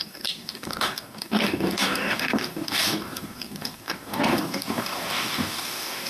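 Handling noise close to the microphone: scattered clicks, knocks and rustles as the camera and the switched-off air fryer are handled.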